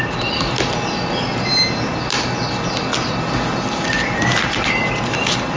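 Oracle cards being gathered from a spread and squared into a deck on a table: soft sliding of card stock with a few sharp taps, the loudest about half a second in and about two seconds in.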